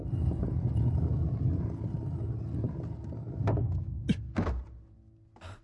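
Wooden wheelchair's large wheels rolling over a hard floor, a steady low rumble that lasts about four seconds. It ends with a few sharp knocks as the chair stops, then small clicks.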